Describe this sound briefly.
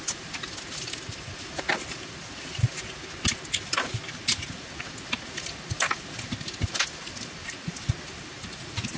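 Irregular sharp clicks, taps and light scrapes of small hand tools, a plastic pry tool and metal tweezers and pliers, working against the cells and nickel strips of an opened DeWalt FlexVolt battery pack.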